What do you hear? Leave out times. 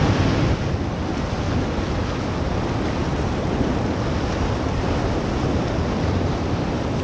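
Ocean surf breaking and rushing up the shore in a steady, loud wash of white water.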